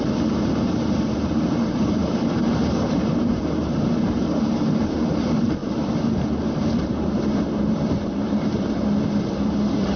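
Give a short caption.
Sea-Doo jet ski engine running at steady speed over a steady rush of wind and water. Its even engine tone settles lower in pitch in small steps.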